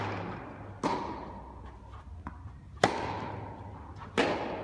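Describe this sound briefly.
Tennis ball struck back and forth by rackets in a groundstroke rally.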